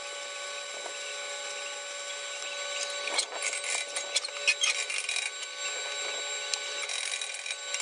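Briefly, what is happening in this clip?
Steady machine whine over a hiss, with a few short bursts of metal clatter and knocks as steel pipe and stove parts are handled.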